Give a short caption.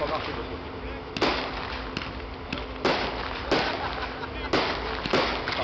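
Aerial fireworks display.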